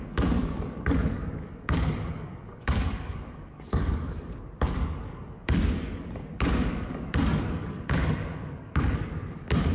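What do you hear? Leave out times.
Basketball dribbled on a sports hall floor, each bounce a sharp slap with a short echo.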